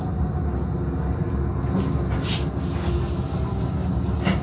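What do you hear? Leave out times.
NS SGMm Sprinter electric train running along the track, heard from the driver's cab: a steady low rumble.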